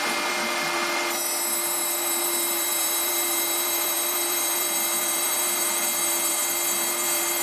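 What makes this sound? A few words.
welder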